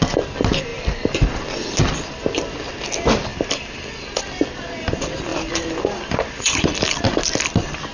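Close-up mukbang eating sounds: pork liver steak being chewed, with irregular sharp mouth clicks and smacks. The loudest click comes about six and a half seconds in.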